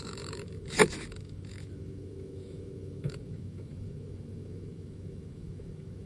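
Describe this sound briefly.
Twin propeller motors of an RC model plane, heard up close from a camera on the plane while it sits on pavement.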